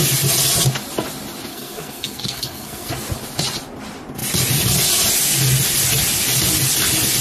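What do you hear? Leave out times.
Kitchen tap water running into a stainless steel sink.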